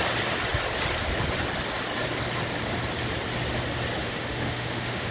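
Heavy rain and strong wind of a hurricane: a steady rushing hiss.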